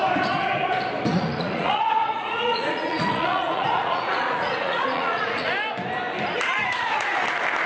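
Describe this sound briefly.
Basketball game sounds in a gymnasium: many voices of spectators and players calling over one another, with the ball bouncing on the hardwood floor as play moves up the court.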